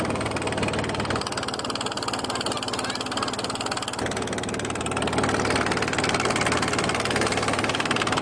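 Motorboat engine running steadily under way, with water rushing past the hull.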